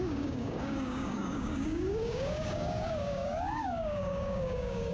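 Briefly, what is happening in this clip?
FPV quadcopter's electric motors whining, the pitch sliding up and down as the throttle changes.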